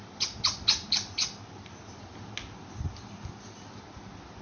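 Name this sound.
bird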